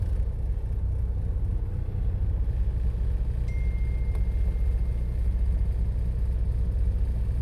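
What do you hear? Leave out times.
Volvo D13 diesel engine of a VNL semi truck idling, heard from inside the cab.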